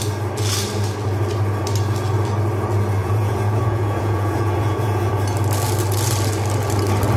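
A steady low mechanical hum throughout, with brief bursts of clattering about half a second in and again about five and a half seconds in, as hard candy balls are handled.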